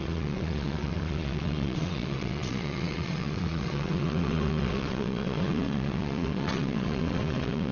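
Steady low mechanical rumble with a hum, with a single faint click about six and a half seconds in.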